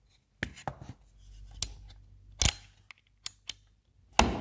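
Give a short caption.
Sharp plastic-and-metal clicks and snaps from the adjustment parts of a Festool Domino XL DF 700 joiner being set by hand, about seven in an irregular string.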